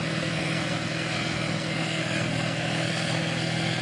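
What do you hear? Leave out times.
White 9700 combine harvester running steadily under load while harvesting soybeans: a constant low engine drone with a dense, even mechanical hiss over it.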